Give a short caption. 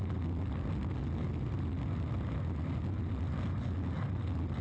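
Longboard wheels rolling fast over asphalt, picked up by a camera mounted low on the board: a loud, steady, deep rumble that never lets up.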